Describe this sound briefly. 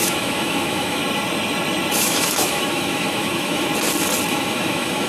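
Water sizzling on a very hot cast-iron griddle: short crackling bursts over a faint steady hiss.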